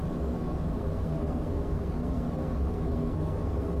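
Steady low rumble and hum of running machinery, with a few faint steady tones over it.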